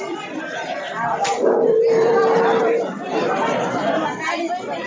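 Many people talking at once in a large hall. About a second in there is a sharp click, then a steady single-pitched tone that lasts about a second and a half and stands out as the loudest sound.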